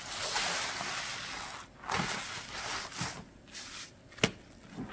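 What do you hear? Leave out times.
Soapy lather of Fabuloso and dish soap being worked and squeezed, most likely in a sponge.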